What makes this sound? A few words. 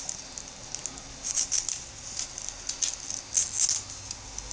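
cable connector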